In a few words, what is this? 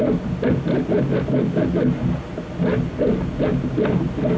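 linear rail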